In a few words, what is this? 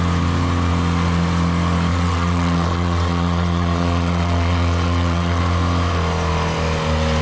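outboard motor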